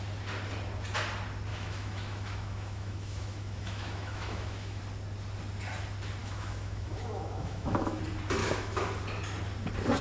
students writing an exam. you can hear them thinking
ambience, atmosphere, clasroom, exam, students, university, writing